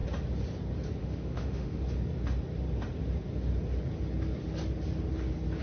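Steady low drone of a car ferry's engines heard on deck, with a thin steady tone at the start and again in the last couple of seconds, and scattered light clicks.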